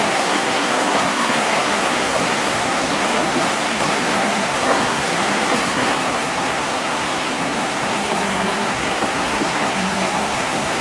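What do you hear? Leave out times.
Small mountain stream rushing down over rock in little cascades and waterfalls, a steady, even rush of water.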